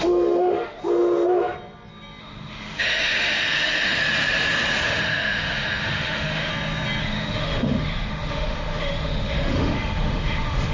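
Steam whistle of Denver & Rio Grande Western 491, a steam locomotive, sounding two short blasts: the signal that the brakes are released and the train is about to proceed. About two and a half seconds in, a loud, steady hiss of steam starts as the locomotive begins to move its train.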